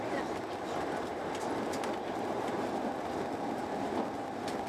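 Steady running noise of a Eurostar Italia train at speed, heard from inside the passenger car, with a few faint clicks from the track.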